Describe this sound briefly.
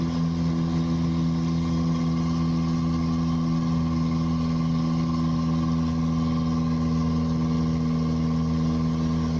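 Vehicle engine running steadily under load while driving up a mountain pass road.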